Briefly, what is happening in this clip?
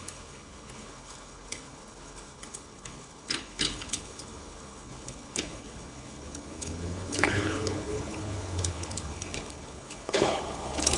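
Scattered faint clicks and taps of a small metal tool and parts being handled against a chrome microphone body as a part is worked loose.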